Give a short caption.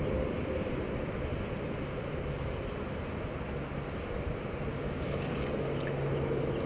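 Steady low rumbling wind noise on an action camera's microphone, with a faint hum that comes and goes.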